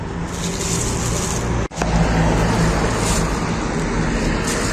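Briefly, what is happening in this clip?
Thin plastic bags rustling in uneven bursts as bagged stuffed toys are handled in a cardboard box, over a low steady rumble.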